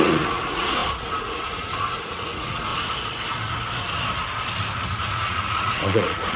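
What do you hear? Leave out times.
Battery-powered motorized Thomas & Friends toy engine running along plastic track while pulling a trailer, its small motor whirring at a steady pitch.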